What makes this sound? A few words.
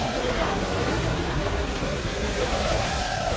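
drone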